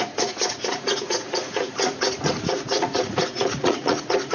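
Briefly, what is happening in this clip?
Belt-driven vacuum pump running.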